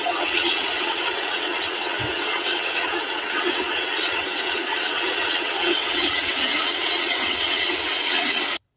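Muddy floodwater rushing out through a dam's opened outlet, a steady rush that cuts off suddenly about eight and a half seconds in; a faint tap follows.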